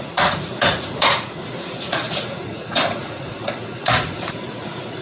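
Sharp plastic clicks as a wall switch plate and an electrical box cover are pressed and snapped into place: five loud, irregularly spaced clicks with a few fainter ones between.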